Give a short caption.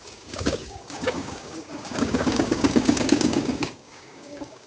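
Domestic pigeons cooing in a low murmur, with scattered short clicks and taps from birds pecking grain on the ground.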